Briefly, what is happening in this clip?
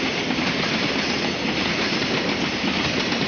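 JR Freight container train hauled by an EF210 electric locomotive passing close by.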